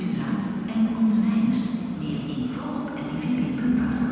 Tram 51 (old model), 3 & 4 (new models) at the station, voice announcements.
Tech Note : Olympus LS5 internal microphones.